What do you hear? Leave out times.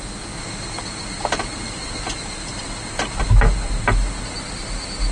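Scattered clicks, taps and knocks from handling cookware, utensils and food packaging, over a steady background hiss with a faint high insect trill.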